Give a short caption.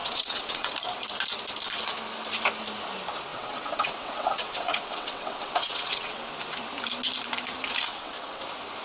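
Irregular small plastic clicks and taps of memory sticks being handled and pressed into a motherboard's RAM slots, the slot latches snapping shut.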